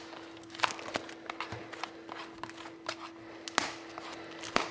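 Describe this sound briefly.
Fingernails scratching and picking at a sealed cardboard trading-card box, with scrapes, sharp clicks and short rasps as the flap is pried open. A steady faint hum runs underneath.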